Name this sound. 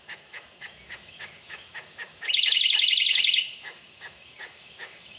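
animal call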